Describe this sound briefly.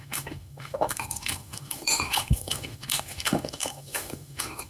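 Close-up chewing of pork kimchi stew and rice, with crunching and wet mouth clicks.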